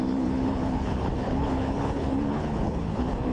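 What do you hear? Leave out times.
Dirt bike engine heard from on board while riding a motocross track, its pitch rising and falling over and over as the rider opens and closes the throttle and shifts gears, with wind noise on the microphone.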